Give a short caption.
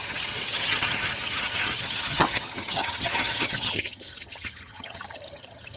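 Water jet from a garden hose hissing and splashing onto grass and wet paving, with a German Shepherd biting at the spray.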